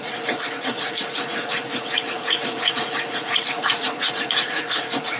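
Damp cloth scrubbed back and forth over a glossy magazine page in quick, even strokes, about five a second, lifting the printed ink. A faint steady hum sits underneath, and there is one louder swish near the end.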